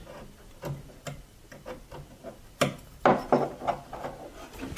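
Small clicks, taps and light rubbing as a hand tool is worked against a wooden dollhouse wall, with a few louder knocks about two and a half to three and a half seconds in.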